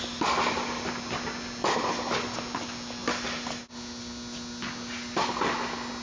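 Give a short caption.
Tennis balls struck by racket strings and bouncing on a hard indoor court.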